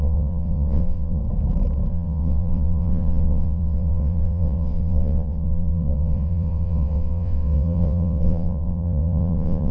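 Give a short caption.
Steady wind and rolling rumble on a camera carried by a bicycle ridden over rough ground, with frequent small knocks and rattles from the jolts.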